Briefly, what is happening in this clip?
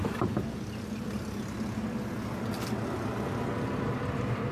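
Steady low hum of a motor running.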